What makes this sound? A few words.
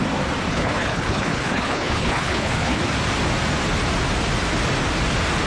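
storm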